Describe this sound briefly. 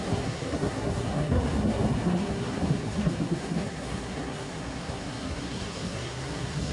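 Thunderstorm.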